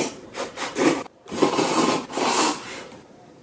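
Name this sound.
slurping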